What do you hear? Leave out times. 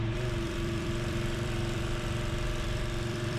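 Mercedes-Benz 407 van's OM617 five-cylinder diesel engine running at a steady speed under way, heard from inside the cab.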